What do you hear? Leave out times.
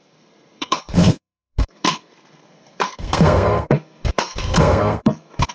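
Beach paddles hitting the small ball back and forth in a fast rally.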